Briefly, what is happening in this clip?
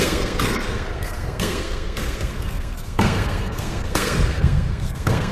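Squash rally.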